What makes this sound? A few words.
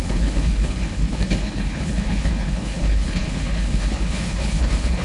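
freight train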